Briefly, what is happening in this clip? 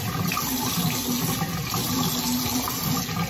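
Bathroom sink tap running while handfuls of water are splashed on the face to rinse off a charcoal mask: a steady flow broken by irregular splashes.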